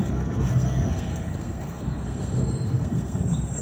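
Steady low engine rumble and cabin noise heard from inside a Volgabus-5270 city bus.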